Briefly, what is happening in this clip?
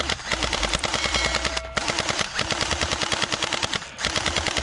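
Toy AK-47-style blaster firing on full auto.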